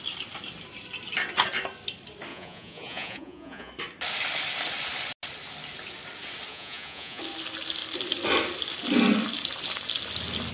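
Fish steaks frying in hot oil in an iron wok: a steady sizzling hiss that gets louder about four seconds in, with a few clicks and scrapes of the spatula against the pan.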